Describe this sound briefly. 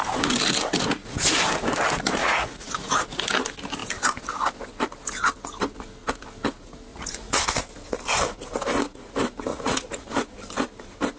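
Close-miked biting and chewing of shaved ice chunks coated in passion fruit pulp: a dense run of sharp, crackling crunches with brief pauses between mouthfuls.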